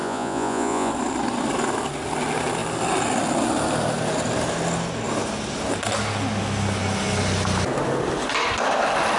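Skateboard wheels rolling on asphalt street, with the hum of a passing vehicle engine in the middle. There is a sharp clack of the board about six seconds in, and a louder stretch of rolling and clatter near the end.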